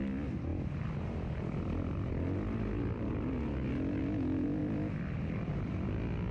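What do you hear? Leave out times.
Suzuki RM-Z250 four-stroke single-cylinder dirt bike engine revving up and down over and over, its pitch rising and falling as the throttle is opened and closed.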